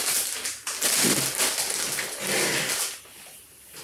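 Clear plastic poly bag with a garment inside crinkling and rustling as it is handled and set down, with the loudest crackle about a second in; the rustling dies away about three seconds in.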